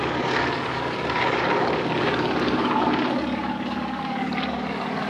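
Two Sukhoi aerobatic planes' nine-cylinder radial engines droning steadily overhead as the pair climb and pull over in formation, with a higher propeller whine that slowly falls in pitch.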